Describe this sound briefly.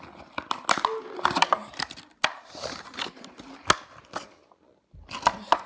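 Clear plastic blister packaging of a toy crackling, crinkling and clicking as it is handled.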